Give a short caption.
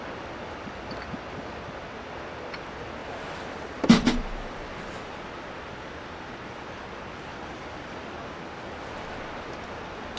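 Steady hiss of a camp gas stove under a simmering pan of stew.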